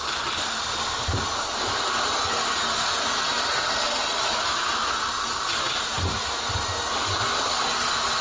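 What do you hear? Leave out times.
HO-scale TGV model train running laps around the layout: a steady motor whir and wheel-on-rail rumble that grows louder and quieter as it circles.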